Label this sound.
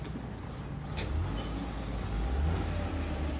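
van engine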